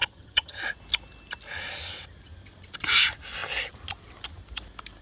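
A cooked egg rubbed and rolled in chili sauce in a stone mortar: a handful of short, wet rubbing and scraping strokes with small clicks between them, the loudest about three seconds in.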